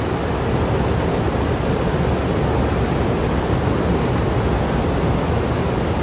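Waterfall: water rushing steadily over the cascades, an even, unbroken hiss and rush.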